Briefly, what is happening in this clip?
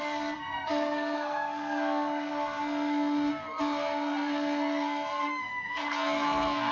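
Fire engine sirens wailing and yelping, several rising and falling at once.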